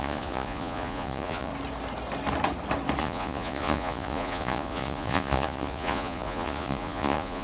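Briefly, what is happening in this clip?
Tuna being hauled aboard a pole-and-line fishing boat: many irregular sharp knocks and slaps of fish landing and flapping on the deck, over a steady rush of sea water and a faint engine hum.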